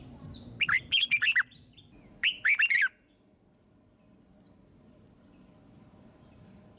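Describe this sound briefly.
Red-whiskered bulbul singing.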